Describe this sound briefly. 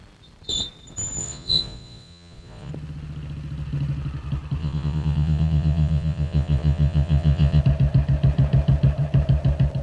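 Birds chirping in short clusters of quick, high, falling whistles with quiet gaps between them.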